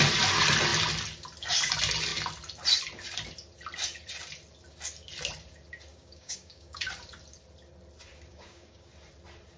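Water-soaked foam sponge squeezed and wrung in soapy water. Water gushes out loudly for about two seconds, then come shorter wet squelches and crackling suds that grow quieter toward the end.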